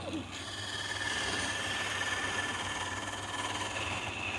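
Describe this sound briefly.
Electric wood lathes running with a steady motor hum while hand-held turning chisels cut the spinning wood, a dense scraping noise with a high whine that wavers in pitch.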